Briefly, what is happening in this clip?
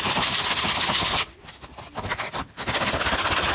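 A carved wooden lure body is rubbed back and forth by hand on a sheet of sandpaper to round off its sharp edges.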